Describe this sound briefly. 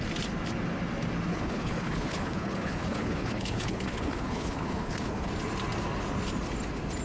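Car being driven, heard from inside the cabin.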